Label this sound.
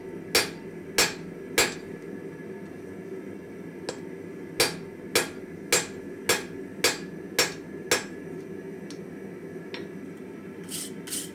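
hammer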